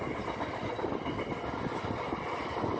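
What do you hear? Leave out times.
Double-stack container freight train rolling past: a steady rumble of wagon wheels on the rails, with a high ringing tone running through it and scattered sharp clacks as wheels cross rail joints.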